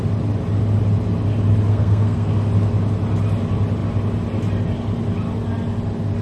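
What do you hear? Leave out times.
Metro Cammell 'MLR' electric multiple unit heard from inside the passenger car while running.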